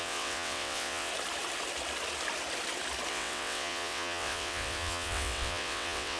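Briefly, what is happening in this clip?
Small mountain stream trickling and splashing down a rocky channel over boulders, a steady even rush of water.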